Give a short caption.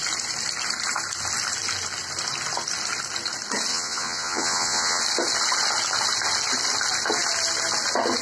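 Peanuts frying in hot oil in a kadhai: a steady sizzle with scattered small crackles.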